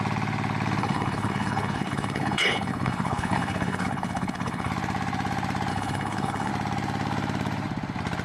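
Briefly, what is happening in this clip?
Tractor engine running steadily at idle, a low even engine note that shifts pitch slightly now and then.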